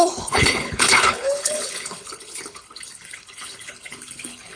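Water from a tap splashing onto a plate in a stainless-steel sink, loudest in the first second and a half, then a quieter trickle.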